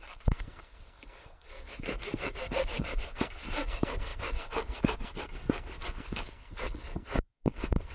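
Schrade shovel/saw combo's sharp dual-tooth saw blade cutting through a dead fallen log about 3 to 4 inches thick, in repeated back-and-forth strokes that get louder about one and a half seconds in.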